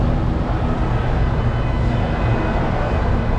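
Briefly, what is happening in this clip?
Busy downtown street ambience: steady traffic noise from passing vehicles.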